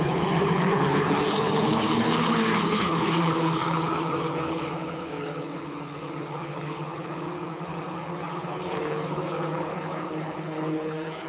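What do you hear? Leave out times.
Several Pure Stock race car engines running as a line of cars rolls past.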